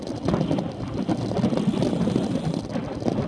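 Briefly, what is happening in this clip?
Wind rushing over the microphone of a handlebar-mounted camera on a road bike ridden at racing speed, with tyre and road noise beneath, rising and falling in loudness.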